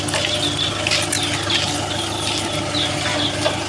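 Tractor engine running steadily at low speed, pulling a trolley, with small birds chirping over it.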